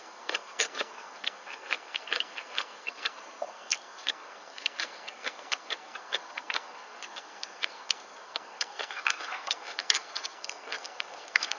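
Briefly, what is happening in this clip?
Close-miked eating of pork gukbap: several short loud slurps of soup-soaked meat and rice, with wet chewing and many small mouth clicks and smacks between them.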